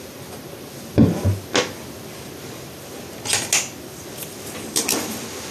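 A handful of short, sharp clicks and light taps at uneven intervals, from small craft things being handled on a desk. The first, about half a second in, has a soft thud, and there is another loud click near the end.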